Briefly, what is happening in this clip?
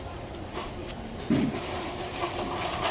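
A large cleaver-style knife slices the rind off a pineapple held in the hand, making scraping cuts broken by a few sharp knocks.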